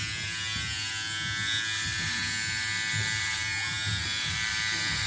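Philips OneBlade electric shaver buzzing steadily as it is run over neck stubble, dry, with no shaving gel.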